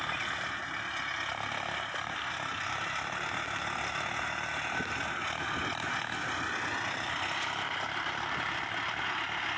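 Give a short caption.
Diesel tractor engine running steadily under load while pulling a tine cultivator through dry soil.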